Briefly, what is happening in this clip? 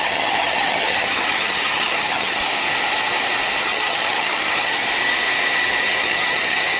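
Hand-held hair dryer blowing steadily over a watercolour painting to dry the paper: a continuous rush of air with a faint high whine.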